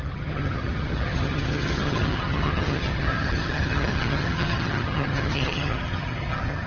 Sec., Xiwan Rd., Xizhi Dist. - a small factory
In a small factory next to the road
Binaural recordings
Sony PCD D50